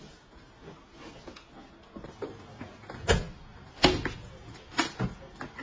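A few sharp knocks and clatters as a plastic laundry basket is handled and set down and the door of a front-loading washing machine is opened for loading laundry, the loudest about three and a half seconds in.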